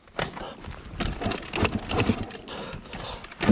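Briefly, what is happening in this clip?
A stopped dirt bike being handled with its engine off: scattered clicks, scrapes and knocks of metal parts.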